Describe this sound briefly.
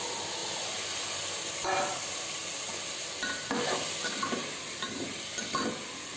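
Potato chunks and chickpeas frying in hot oil in an aluminium pressure cooker. First come a few knocks and clinks.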